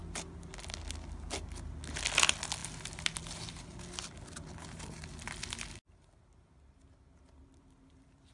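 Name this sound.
slime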